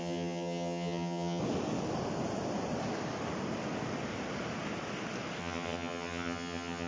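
Sea surf washing onto a sand-and-shingle beach: a steady rush of noise, easing slightly near the end.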